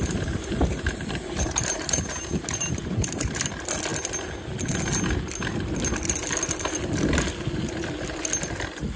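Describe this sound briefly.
Mountain bike riding down a dirt trail: tyres rolling and crunching over the dirt, with the bike rattling and knocking over bumps.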